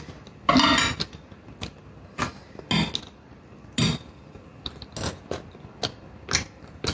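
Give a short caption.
Close-up eating sounds.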